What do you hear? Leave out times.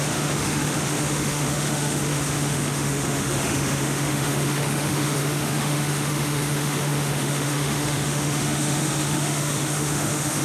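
Rice combine harvester running steadily at working speed while cutting and threshing rice, heard loud and close from on board: a constant low engine hum with a steady high whine over it.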